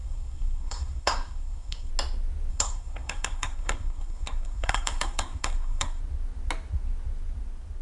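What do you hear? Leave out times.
A metal doorknob and its latch rattling and clicking in irregular spells of rapid small clicks, over a low steady hum.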